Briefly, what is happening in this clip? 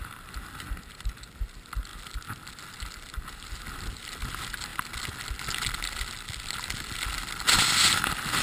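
Skis running through deep powder snow, with wind rushing over a GoPro's microphone.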